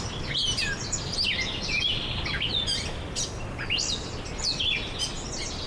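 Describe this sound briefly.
Small birds chirping continuously, many short, quick, overlapping chirps.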